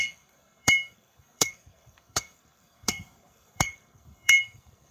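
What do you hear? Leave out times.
Hand hammer forging hot steel on an anvil.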